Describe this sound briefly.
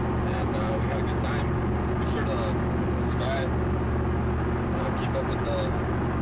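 Steady drone of a Chevrolet Silverado pickup's engine and road noise heard from inside the cab at highway speed, with a man's voice talking over it.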